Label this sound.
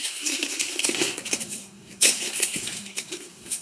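mixing bowl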